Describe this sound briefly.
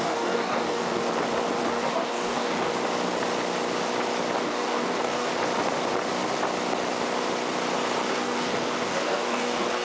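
Tow boat's engine running steadily at speed, a constant hum, over the rush of spray and wake and wind on the microphone.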